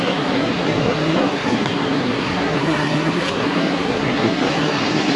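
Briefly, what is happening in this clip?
Steady, unbroken city street noise: an even rumble with no distinct events.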